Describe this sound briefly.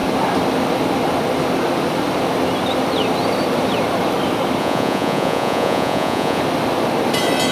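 Steady outdoor rushing noise with a faint low hum.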